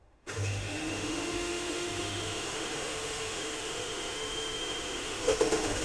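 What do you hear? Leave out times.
Bluesky electric hand mixer whipping cream in a stainless steel bowl.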